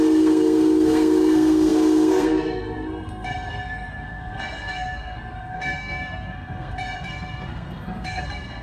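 Steam locomotive's chime whistle blowing a long chord, loud over a hiss of steam, cutting off about two seconds in. After that the locomotive's bell rings steadily, a stroke a little more often than once a second.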